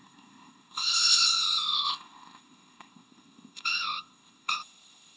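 A domestic cat meowing three times: one long, high meow about a second in, a shorter wavering meow near the four-second mark, and a brief one just after. Faint purring sounds underneath at first.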